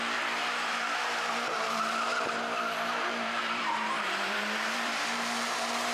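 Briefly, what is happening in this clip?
A car engine revving hard.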